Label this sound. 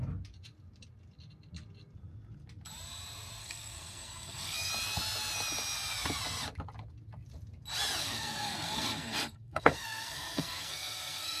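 power drill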